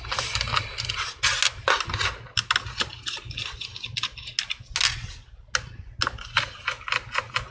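Phillips screwdriver backing small screws out of a laptop's plastic bottom case: irregular light clicks of the tip and screws, with faint scraping in between.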